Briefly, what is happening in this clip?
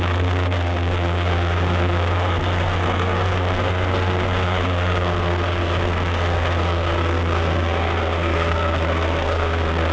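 Trail motorcycle engines running as the bikes ride along in a group, loud and steady, the engine note drifting gently up and down.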